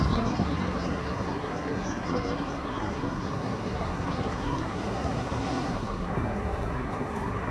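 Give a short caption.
Shinkansen trains, the E956 ALFA-X test train and an E3 series set, running along the tracks with steady wheel-on-rail noise.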